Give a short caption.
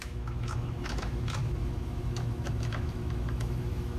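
Plastic clicking and rattling as the cover of a 1998 Toyota Avalon instrument cluster is handled and snapped onto its tabs.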